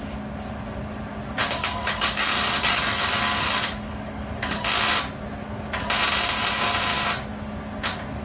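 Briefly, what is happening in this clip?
Arc welder tack-welding a bent steel tube roll-cage bar onto a go-kart frame: three bursts of crackling arc.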